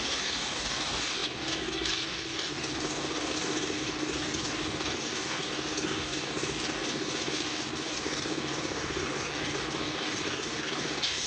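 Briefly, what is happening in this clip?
Homemade circular-saw bench driven by a single-cylinder stationary diesel engine, its large blade ripping lengthwise through a teak log.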